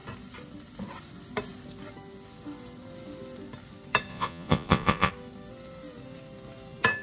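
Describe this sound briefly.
Diced tomatoes, onions and garlic sizzling on medium heat in a nonstick frying pan while a spatula stirs and scrapes them. Sharp knocks of the spatula against the pan come throughout.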